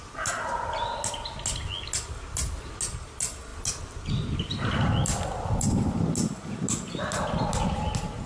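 Sharp metallic strikes of a hammer driving a tent peg into gravel, about two a second, with a short pause about four seconds in. A low rumble joins in the second half.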